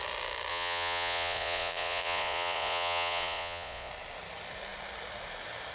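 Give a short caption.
Portable AM transistor radio's speaker putting out loud static: it is picking up the RF interference at the house's electric meter and main power feed.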